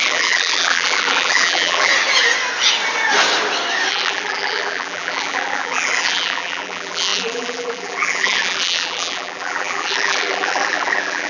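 Seagulls squawking, many short calls overlapping one another.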